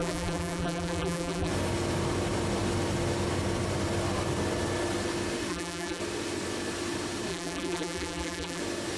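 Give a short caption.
Okamoto ACC 84 EX surface grinder running without a workpiece: the grinding wheel spinning and the table traversing, a steady machine hum with a held tone.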